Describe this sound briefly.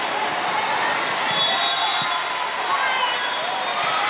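Din of an indoor volleyball tournament hall, echoing: many voices from players and spectators, with a few sharp volleyball hits during a rally. Short high tones recur throughout.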